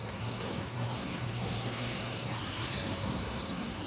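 Outdoor street ambience: small birds chirping in quick, repeated short calls over a steady low hum.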